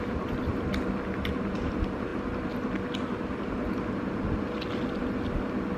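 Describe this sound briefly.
A person chewing a mouthful of rice close to the microphone, with scattered short clicks and smacks of the mouth, over a steady background hum.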